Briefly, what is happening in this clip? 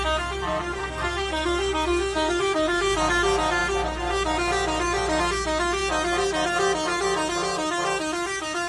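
Truck horns sounding without pause from a passing convoy of lorries.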